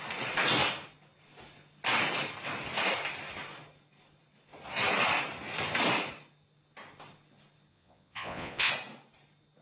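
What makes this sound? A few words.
vacuum cleaner cord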